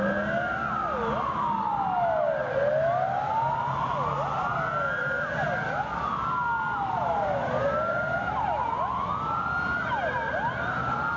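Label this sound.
siren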